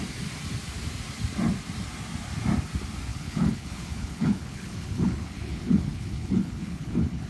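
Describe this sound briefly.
Steam locomotive pulling its train away: a steady hiss of steam.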